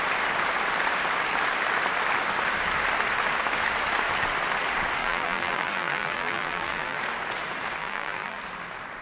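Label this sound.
applause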